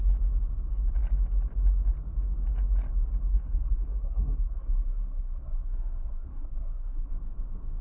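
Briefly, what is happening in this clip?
Car driving slowly, heard from inside the cabin: a steady low road rumble with frequent irregular clicks and rattles.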